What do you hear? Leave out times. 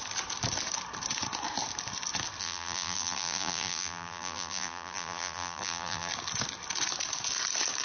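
Plastic shrink-wrap being picked at and peeled off a Blu-ray case.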